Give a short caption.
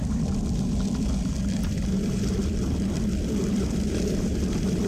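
Steady low noise of travel along a crushed-gravel trail: wind on the moving camera's microphone mixed with tyres rolling on the gravel, played back at double speed.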